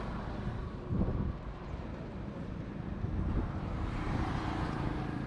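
Steady rumble of passing road traffic, with a brief louder swell about a second in.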